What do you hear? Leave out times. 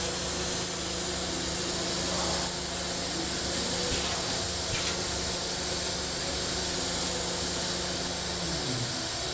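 Cup crimping machine running: a steady mechanical whir and rubbing from its spiral rollers and chain drive, over a low motor hum.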